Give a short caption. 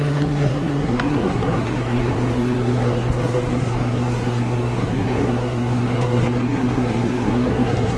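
Large farm machine's diesel engine running steadily during maize harvesting, a loud, continuous low drone.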